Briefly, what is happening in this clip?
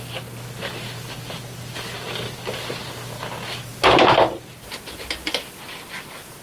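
Knocks, thumps and rustling as a car seat is taken apart by hand: the vinyl cover, foam cushion and metal spring frame are handled and set down on a workbench. Several separate thumps.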